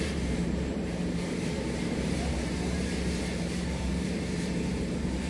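A passenger ferry's engines running under way: a steady low drone with a constant hum, heard from inside the enclosed passenger cabin.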